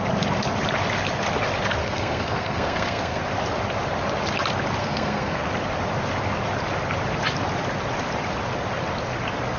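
Steady rush of a shallow creek's flowing water, with a few brief sharp clicks. The loudest click comes about four and a half seconds in.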